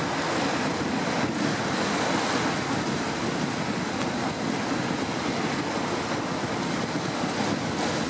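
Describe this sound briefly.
Steady surf washing over a pipe and rocks, with wind buffeting the microphone.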